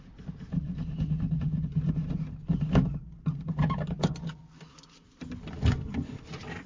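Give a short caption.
Vehicle mechanical sounds from a Ford Transit 2.5 diesel.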